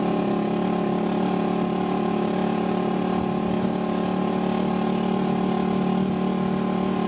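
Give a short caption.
Small motorcycle engine of a Philippine tricycle (motorcycle with sidecar) running at an even cruising pace, heard from inside the sidecar cab. Its pitch and loudness stay steady, with no gear changes or revving.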